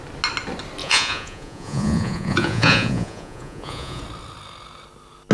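Spoons and dishes clinking at a dinner table: a few sharp clinks, with a soft low sound about one and a half seconds in. The sound fades almost to silence, then a sudden loud clatter comes right at the end.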